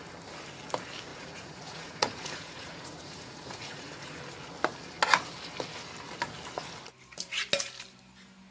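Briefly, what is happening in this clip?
Chicken and vegetables sizzling in sauce in a nonstick wok while a plastic spatula stirs them, tapping and scraping the pan now and then.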